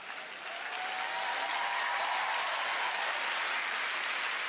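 Large theatre audience applauding, swelling about a second in and holding steady.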